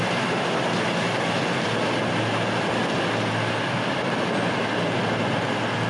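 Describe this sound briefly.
CrossCountry Voyager (Class 220/221) diesel multiple unit running along the platform, its underfloor diesel engines humming steadily over the rumble of the train.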